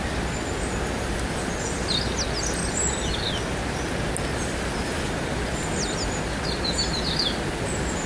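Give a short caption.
River water flowing steadily over a stony bed, an even rushing sound, with birds chirping now and then in short high calls scattered throughout.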